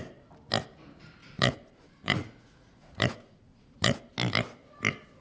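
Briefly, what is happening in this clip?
Pig grunting.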